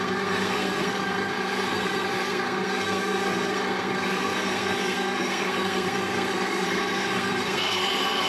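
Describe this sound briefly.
Milling machine running with a car engine flywheel spinning on its spindle: a steady whine of motor and gears.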